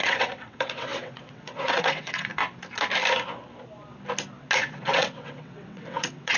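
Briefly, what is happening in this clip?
Tech Deck fingerboard rolling and clattering on a curved ramp: short bursts of small wheels rolling.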